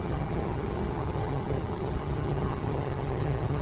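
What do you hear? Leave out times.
Running noise heard inside a JR E233-7000 series electric motor car: a heavy, steady rumble of wheels on rail with a faint hum held at one pitch.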